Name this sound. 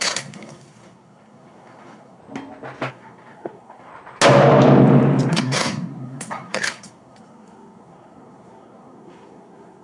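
rifle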